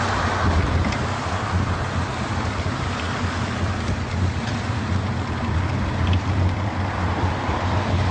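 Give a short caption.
Steady wind rumble on a bicycle-mounted action camera's microphone while riding, a continuous low roar with a hiss above it.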